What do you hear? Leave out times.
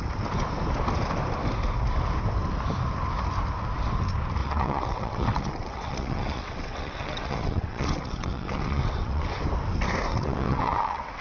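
Wind buffeting the microphone and tyres rolling over a dirt trail as a mountain bike descends at speed, with knocks and rattles from the bike over bumps.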